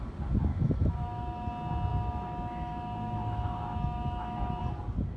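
Kintetsu train horn sounding one long steady two-tone blast, starting about a second in and stopping about four seconds later.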